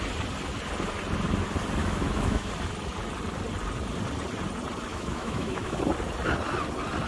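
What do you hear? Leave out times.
Motorbike running along a rough gravel track, heavily masked by steady wind buffeting the microphone.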